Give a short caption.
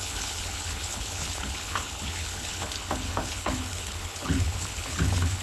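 Sliced onions and green chilies sizzling as they fry in oil in a nonstick frying pan, with short scrapes and taps of a spatula now and then as they are stirred. The onions are still raw, being fried until pale brown.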